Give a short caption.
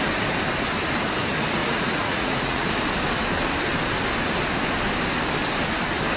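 Steady rush of whitewater pouring over Brooks Falls, a low waterfall on the Brooks River.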